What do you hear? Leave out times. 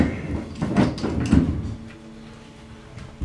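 Gloved hands handling and screwing together black iron pipe fittings on a taped threaded nipple: several short bursts of knocking and scraping metal.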